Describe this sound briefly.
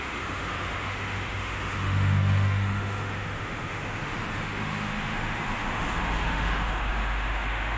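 Highway traffic passing close by: heavy trucks, vans, jeepneys, motorcycles and motorcycle tricycles, with engines running and tyre noise.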